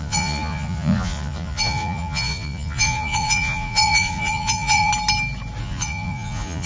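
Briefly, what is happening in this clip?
Bell on a grazing cow clinking irregularly, the same two notes struck again and again.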